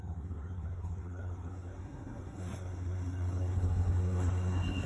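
Metro-North F40PH diesel locomotive's engine running with a low rumble as it passes close by. It grows louder about halfway through, and a faint rising whine joins near the end.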